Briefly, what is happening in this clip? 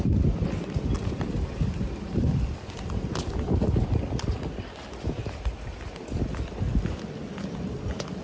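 Footsteps on a concrete walkway, an irregular run of low thumps and light scuffs from someone walking while filming.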